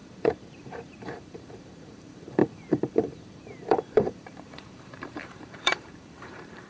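Scattered clicks and knocks of hard plastic kayak gear being handled: a few light taps, two stronger knocks about four seconds in, and the loudest, sharpest click about five and a half seconds in.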